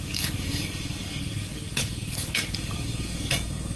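A large knife chopping into the top of a green coconut: three sharp chops in the second half, the first two close together.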